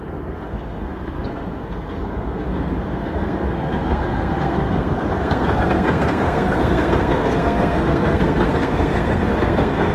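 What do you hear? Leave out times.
New York City Subway train pulling into an elevated station, its wheels rumbling and clattering over the steel elevated structure. The sound builds as the train approaches and passes, and a whine falls in pitch as the train slows.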